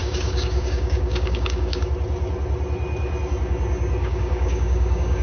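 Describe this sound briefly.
Steady low hum, with scattered soft clicks and rustles of paper stickers being peeled and pressed onto a notebook page.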